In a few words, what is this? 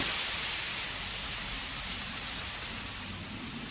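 duck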